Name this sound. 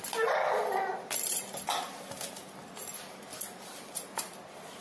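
cries, steel bowl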